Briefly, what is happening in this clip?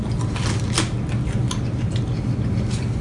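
Eating sounds of people chewing big burgers.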